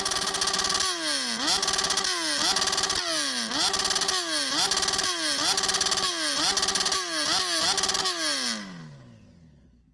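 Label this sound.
motorcycle engine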